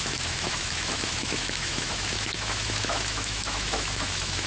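Steady rain falling, with scattered single drops heard as small ticks over a faint low rumble.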